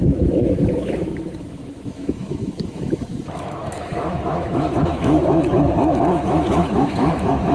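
Jet ski engine heard across open water, its pitch rising and falling as it revs up and down; it grows louder and clearer from about three and a half seconds in.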